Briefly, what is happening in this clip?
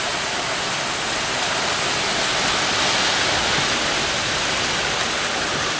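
Steady hiss of Hurricane Sandy's wind-driven rain and wind through the trees.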